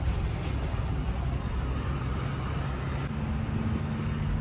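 Engine and road rumble heard inside the cab of a moving truck, steady and loud. About three seconds in the sound changes suddenly to a smoother hum with a steady low drone.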